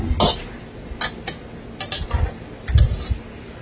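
Metal tongs clicking and scraping against the side of a stainless steel stockpot as chopped collard greens are tossed to mix in the seasoning. About eight short, irregular taps.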